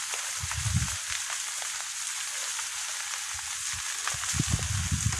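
Burning trees and undergrowth crackling: many small sharp cracks over a steady hiss. A low rumble comes and goes, mostly near the end.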